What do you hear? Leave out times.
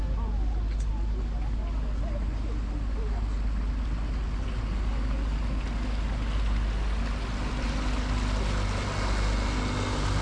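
Tour boat under way with a steady, loud low rumble, with faint voices in the background.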